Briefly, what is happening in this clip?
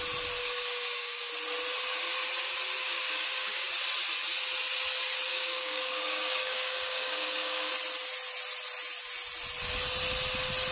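Electric angle grinder running steadily with a constant whine, its disc grinding against a metal headlight ring.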